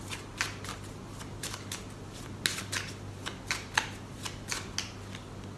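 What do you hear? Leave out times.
A deck of tarot cards being shuffled by hand: faint, irregular soft clicks and flicks of the cards.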